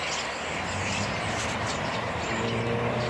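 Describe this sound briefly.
Open-air ambience with faint bird chirps and two brief knocks.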